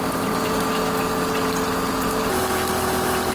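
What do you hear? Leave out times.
Small DC-motor water pump running with a steady hum as it pumps water.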